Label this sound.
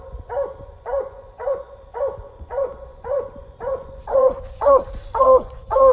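dog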